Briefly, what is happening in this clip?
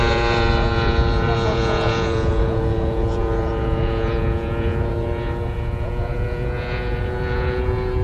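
OS 160 FX two-stroke glow engine of a Seagull Edge 540 radio-controlled model plane in flight, a steady propeller drone that swells and shifts in pitch as the plane manoeuvres.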